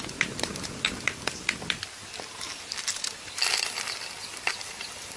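Wood fire crackling and popping under a stone slab for about two seconds. Then, after a cut, cockle shells click against the stone as they are set down, with a cluster of clicks about three and a half seconds in.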